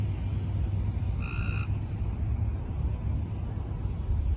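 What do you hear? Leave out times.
Steady high drone of night insects.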